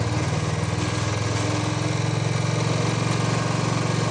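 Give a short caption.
Royal Enfield Bullet single-cylinder engine running, heard up close at its aftermarket 'Punjabi' silencer.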